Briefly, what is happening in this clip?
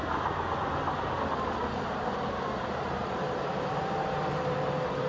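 Heavy diesel engines of a bulldozer and dump truck working, the engine note rising and falling with load.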